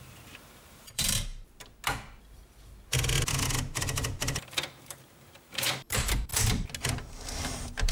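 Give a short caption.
Fully mechanical 1984 Silver Reed 500 manual typewriter being typed on.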